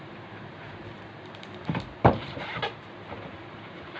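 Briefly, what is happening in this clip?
Clear plastic bag crinkling and rustling as it is handled and folded, in irregular sharp crackles.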